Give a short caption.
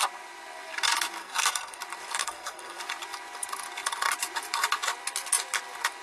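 Plastic housing parts, a battery and small screws of an LED solar spotlight being handled and fitted back together by hand: scattered clicks, taps and clatter.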